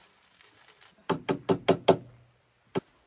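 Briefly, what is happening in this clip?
Hand coffee grinder being cranked.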